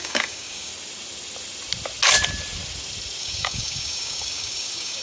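Shells being loaded into an SDS Titan 12-gauge semi-automatic shotgun: a couple of small clicks, then one loud metallic clack of the action with a brief ring about two seconds in, and a few faint clicks after.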